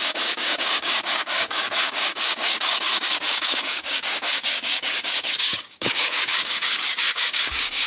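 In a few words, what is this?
sandpaper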